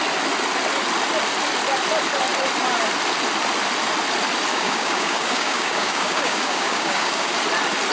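Shallow rocky stream running, a steady rush of water.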